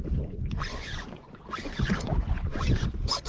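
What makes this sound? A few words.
kayak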